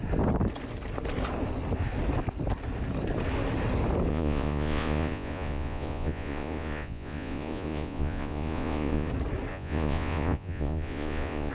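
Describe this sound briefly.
Wind rushing over the microphone of a camera on a mountain bike being ridden along a trail, with a steady low rumble and many short knocks and rattles from the bike over rough ground.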